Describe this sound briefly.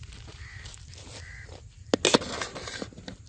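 A metal serving utensil knocking and scraping against a large metal pot of biryani.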